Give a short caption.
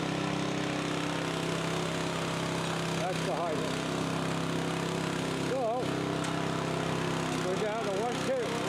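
An engine running steadily at an unchanging speed, with faint indistinct voices now and then.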